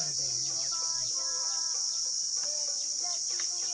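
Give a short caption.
Steady, high-pitched drone of insects in the trees, the loudest sound throughout, with short pitched notes stepping up and down beneath it.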